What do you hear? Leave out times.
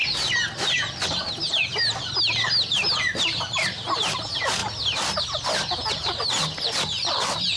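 A brood of young chicks peeping nonstop, many short high falling peeps overlapping.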